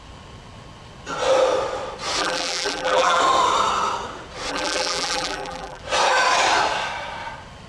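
A person breathing hard: about five loud, noisy breaths or gasps in a row, each about a second long, starting about one and a half seconds in and dying away near the end.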